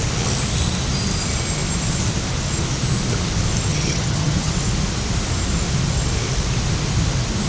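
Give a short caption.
Summer woodland ambience picked up by a trail camera.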